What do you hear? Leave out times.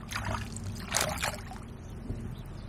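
Water splashing and dripping as a small smallmouth bass is played beside a kayak and lifted in a landing net, with a few sharp knocks from handling the net and gear.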